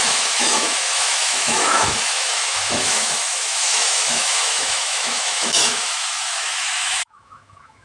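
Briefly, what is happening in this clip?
Chopped spinach sizzling in hot oil in a metal kadhai as a metal spatula stirs and turns it.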